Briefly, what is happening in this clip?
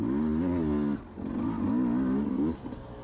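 Beta RR 200 two-stroke enduro motorcycle engine revving up and down over and over as the throttle is opened and closed, heard close from the bike itself.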